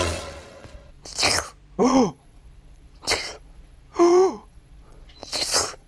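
A run of short, sharp, sneeze-like bursts alternating with short cries that rise and fall in pitch, one sound about every second.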